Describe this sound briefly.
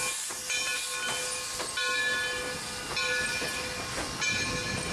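Black River & Western No. 60 steam locomotive approaching and passing, steam hissing.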